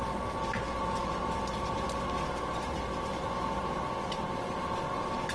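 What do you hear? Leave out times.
A large bakery dough mixer runs with a steady hum as its hook kneads chocolate bread dough.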